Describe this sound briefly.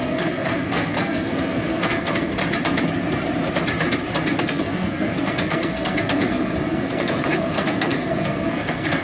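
Steam-hauled passenger coaches rolling past at close range: a steady rumble with rapid sharp clicks of the wheels over the rail joints.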